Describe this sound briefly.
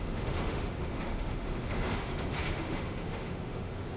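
MAN A20 Lion's City Ü city bus driving, heard from on board: a steady low engine and road drone.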